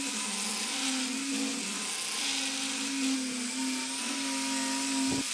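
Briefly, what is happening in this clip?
Electric hand planer shaving a wooden beam, its motor whine wavering as the load changes.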